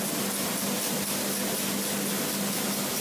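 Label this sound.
razor comb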